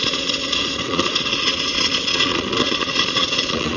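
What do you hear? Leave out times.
Stick (SMAW) welding arc from a 1/8-inch Lincoln 5P E6010 electrode crackling and sputtering steadily with irregular pops as a fillet weld is run with a back-and-forth whip motion.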